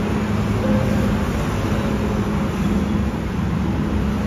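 City road traffic noise: cars running past, a steady dense rush with a low hum underneath.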